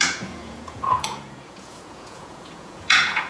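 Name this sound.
kitchen utensils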